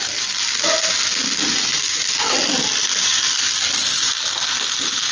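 A pan of lentils, onion and grated coconut frying in oil, sizzling steadily as chopped coriander is dropped in by hand, with a few faint clicks. The sizzle cuts off suddenly near the end.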